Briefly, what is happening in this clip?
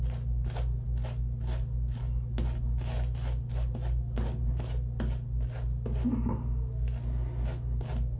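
Badger-hair shaving brush scrubbing shave-cream lather onto a stubbled face.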